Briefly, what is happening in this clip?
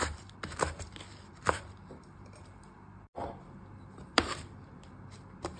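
A serrated kitchen knife chopping rice noodles on a wooden cutting board.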